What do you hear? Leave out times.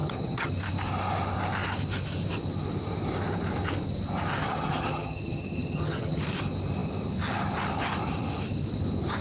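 Knife blade shaving curls down a pine stick to make a feather stick.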